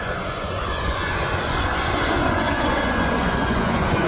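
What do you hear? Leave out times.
Boeing 767-300ER jet airliner passing low overhead on final approach.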